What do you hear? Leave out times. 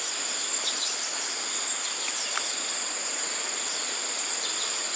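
Chorus of insects: several steady high-pitched whines, one pulsing regularly, over a soft even hiss.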